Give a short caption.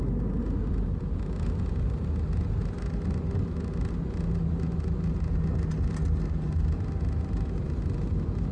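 Airbus A320 with CFM56-5A3 engines on its landing rollout just after touchdown, heard from the cabin over the wing.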